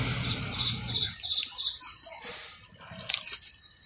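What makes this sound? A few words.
plastic wire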